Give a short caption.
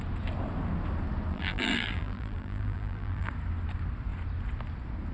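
Steady low rumble of road traffic.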